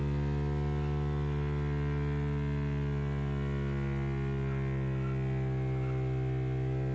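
Yamaha R15 V3's single-cylinder engine held at a steady high rev during a burnout, a loud, unbroken drone with an even pitch throughout.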